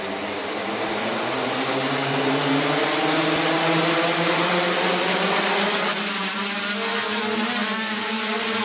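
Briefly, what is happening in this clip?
Homemade quadcopter's four outrunner brushless motors and propellers whirring, strapped down for a PID-controller test.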